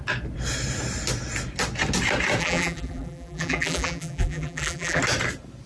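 Small screws being turned out of a dock's circuit board with a precision screwdriver: faint, rapid light clicking and scraping in two spells, about one and a half seconds in and again about three and a half seconds in.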